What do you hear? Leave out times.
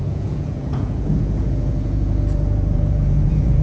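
Steady low engine rumble with a constant hum, the machinery noise of a busy harbour front.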